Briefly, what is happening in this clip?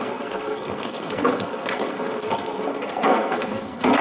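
A woman hiccuping repeatedly: about eight short, sharp hiccups at irregular intervals, some with a brief falling pitch, over a steady background hiss.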